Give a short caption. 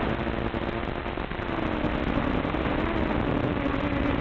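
FPV quadcopter's electric motors whining, the pitch drifting up and down with the throttle, over a steady low buzz.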